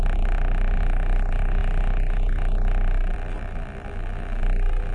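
Steady low rumble of a moving car, with road and wind noise; it eases and turns uneven about three seconds in.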